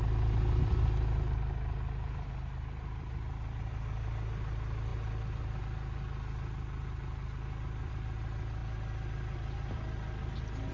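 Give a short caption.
Nissan Silvia S15's SR20 four-cylinder engine idling, heard close to its twin exhaust tips as a steady low rumble.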